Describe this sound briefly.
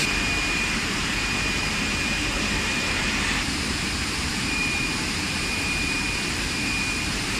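Steady hum of a plastic foam profile extrusion line running, with a thin high whine.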